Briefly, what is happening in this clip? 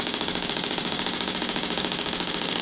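Storz Medical radial shockwave therapy handpiece firing a fast, even train of clicking pulses into the tendon at the back of the elbow.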